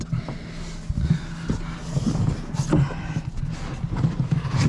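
Close handling noise: the camera rubbing and bumping against clothing, with scattered knocks and clicks over a low steady hum.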